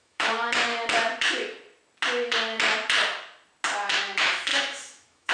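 Tap shoes striking a portable tap board: four quick bursts of several taps each, roughly one and a half seconds apart, each burst ringing briefly before dying away.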